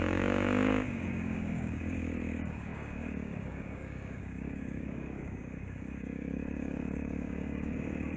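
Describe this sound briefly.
Honda dirt bike's single-cylinder four-stroke engine running while riding.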